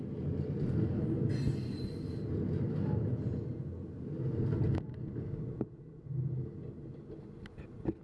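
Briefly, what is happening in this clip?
Double-stack intermodal well cars of a Norfolk Southern freight train rolling past.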